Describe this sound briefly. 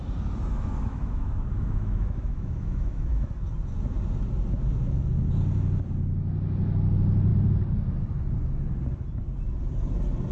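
Steady road and wind noise from a vehicle on the move.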